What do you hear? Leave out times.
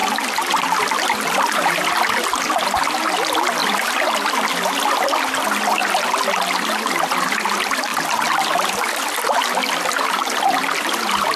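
Steady trickling of running water, an even, unchanging stream sound.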